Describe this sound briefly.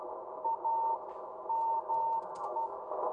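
Morse code (CW) signal heard through a ham radio receiver: a single steady-pitched tone keyed on and off in dots and dashes over a constant hiss of band noise, narrowed by an audio filter.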